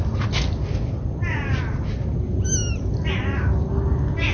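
Kitten mewing repeatedly: short, high calls that fall in pitch, about four of them, one higher and sharper near the middle.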